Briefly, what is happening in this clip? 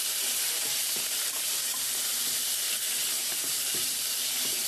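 Pork cubes sizzling steadily as they fry in oil in a non-stick electric cooker pot, with scattered small pops.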